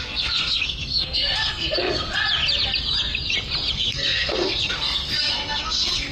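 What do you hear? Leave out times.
A brood of chicken chicks peeping constantly in many overlapping high, falling cheeps, while the mother hen gives three short low clucks.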